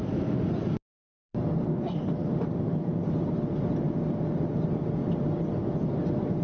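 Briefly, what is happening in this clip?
Steady cabin roar inside an Airbus A330-243 in flight, from airflow and its Rolls-Royce Trent 700 engines.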